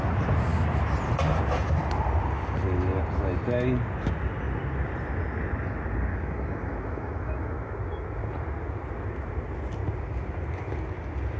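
Steady outdoor background rumble with a few knocks from metal targets being handled and set on a wooden cable-spool table, the sharpest about one and a half seconds in. Around three and a half seconds in there is a short bit of low muttered voice.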